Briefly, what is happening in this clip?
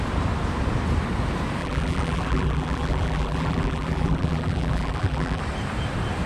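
Wind buffeting the microphone over the noise of road traffic.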